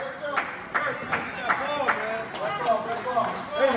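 Indistinct overlapping voices of players and spectators in a gymnasium, with scattered sharp claps.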